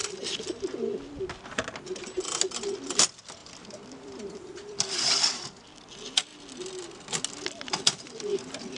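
Domestic pigeons in a loft cooing again and again, low rising-and-falling calls. Sharp metallic clicks from the cages' wire doors break in, the loudest right at the start, with a brief rustle about five seconds in.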